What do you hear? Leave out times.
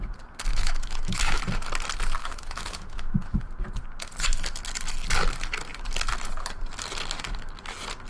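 Trading-card pack wrappers crinkling and tearing as packs are opened one after another and the cards pulled out and stacked. The rustles come in irregular bursts all through.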